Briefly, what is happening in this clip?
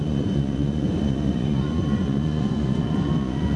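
Jet airliner's engines at takeoff thrust, heard from inside the passenger cabin during the takeoff roll: a loud, steady deep rumble with a constant high whine over it.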